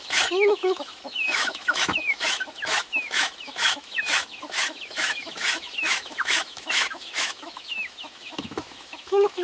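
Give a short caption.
Root being rubbed on a handheld grater.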